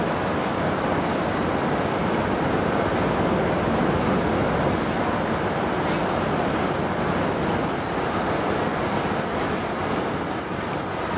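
Steady noise of a river ferry under way: a low, even engine hum beneath a rush of wind and water.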